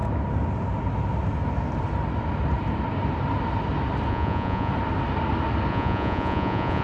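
Distant diesel freight locomotives approaching on a trestle: a steady low rumble with a thin, steady high whine, growing slightly louder as the train nears.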